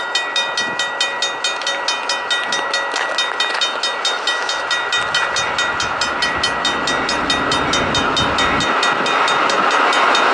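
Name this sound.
freight train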